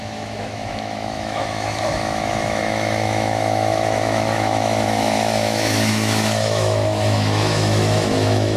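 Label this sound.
vehicle engine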